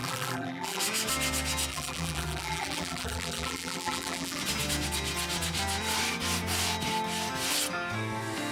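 Hand sanding of wooden boards with sandpaper on a block, in quick back-and-forth strokes. The rapid rasping starts about half a second in and stops near the end.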